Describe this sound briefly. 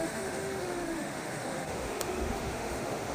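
Steady rush of running water, an even noise with no breaks.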